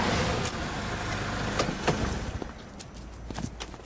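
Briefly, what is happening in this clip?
A car drives past.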